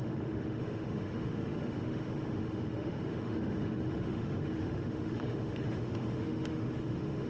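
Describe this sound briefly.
A car ferry under way: a steady low rumble with a constant hum from the ship's engines and its hull through choppy water, heard from the open bow deck.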